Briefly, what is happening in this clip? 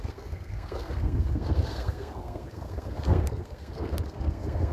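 Wind buffeting the microphone as a steady low rumble, over small waves lapping in shallow sea water.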